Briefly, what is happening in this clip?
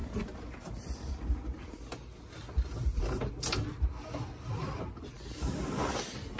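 Network cable and a fish stick being pulled through a wall cavity, rubbing and scraping against the framing in irregular strokes, with a few sharper knocks and scrapes along the way.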